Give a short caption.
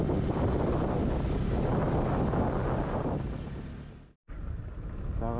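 Bajaj Pulsar NS200 single-cylinder engine running under way, mixed with wind rushing over the microphone while riding.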